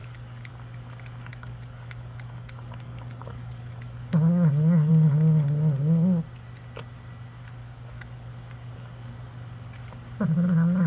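A voice makes two long, wavering, pitched tones, one about four seconds in lasting about two seconds and a shorter one near the end, over a steady low electrical hum.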